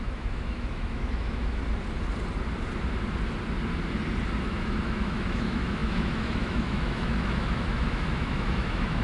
cologne, stadtgarten, unter Hasel Baum, nachmittags - cologne, stadtgarten, unter hasel baum, nachmittags
unter haselbaum nahe weg stehend - stereofeldaufnahmen im juni 08 - nachmittags
project: klang raum garten/ sound in public spaces - in & outdoor nearfield recordings